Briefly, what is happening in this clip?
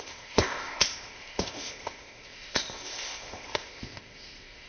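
Dry bamboo burning in a bonfire, popping with sharp, loud bangs at irregular intervals as the sealed hollow sections of the canes burst in the heat, over a steady crackle and hiss from the fire.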